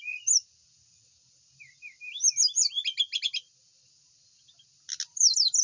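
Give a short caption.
Brown-chested jungle flycatcher singing in repeated bouts of quick rattling trills and short chirped phrases.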